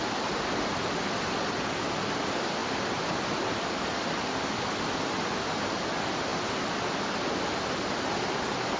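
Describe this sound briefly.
Whitewater cascade on a steep boulder creek: water pouring over and between rocks in a steady, unbroken rush.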